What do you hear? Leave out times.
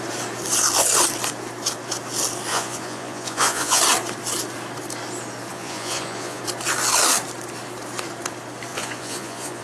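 Adhesive medical tape being pulled off its roll in several short, loud rips, with rustling and crackling of bandage and absorbent pads as a cat's foreleg is bandaged.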